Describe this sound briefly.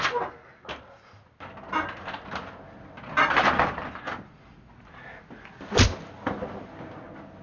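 A series of knocks and thuds.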